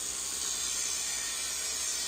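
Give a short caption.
A turning tool cutting a spinning Jatoba wood blank on a JET wood lathe: a steady hiss of shavings coming off over the faint hum of the lathe.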